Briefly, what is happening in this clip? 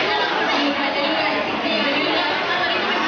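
Speech only: voices talking over microphones and a PA in a large hall, at times overlapping into chatter.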